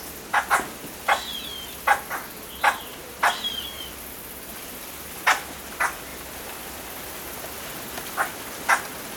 Telaya, Veracruz, Mexico - Montezuma oropendola bird call
Montezuma Oropendola (Psarocolius montezuma)singing in a tree, in the middle of a banana field. Recorded close to the village of Paso de Telaya in the state of Veracruz.
ORTF microphone setup, Schoeps CCM4 x 2 in a Cinela windscreen
Sound Devices MixPre
Sound Ref: MX-200402-03
GPS: 20.156221, -96.873653
Recorded during a residency at Casa Proal
Veracruz de Ignacio de la Llave, México, 2 April